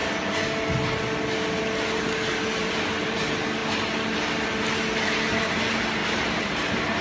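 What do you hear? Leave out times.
Automatic horizontal cardboard baler and its chain conveyor running: a steady machine drone with a constant hum of several tones from the hydraulic pump and motors.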